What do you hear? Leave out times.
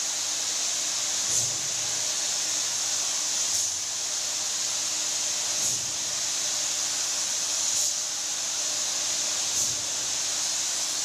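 Compressed-air spray gun spraying the lacquer top coat onto a wooden door.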